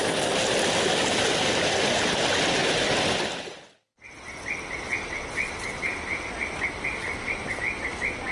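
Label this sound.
stream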